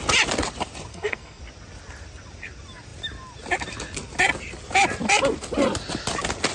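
A run of short animal calls with bending pitch in the second half, after a few scuffs and rustles near the start.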